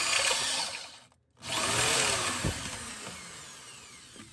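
Cordless Ryobi drill with a step drill bit cutting a hole through the steel floor pan of a 1967 VW Type 3. The drill stops briefly about one and a half seconds in, then runs again and gradually fades.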